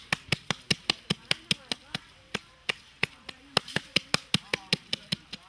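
Hands slapping and patting wet cow dung into cakes: a quick, sharp series of slaps, about four or five a second, with a short pause about halfway.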